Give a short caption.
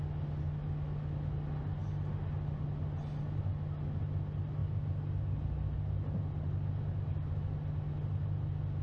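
Regional train heard from inside the carriage: a steady low hum over a continuous uneven rumble.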